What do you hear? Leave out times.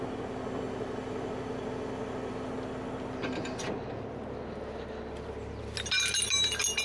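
Steel recovery chains, grab hooks and a snatch block clanking and clinking in several short clusters as they are handled and dropped, over the steady running of a heavy wrecker's diesel engine.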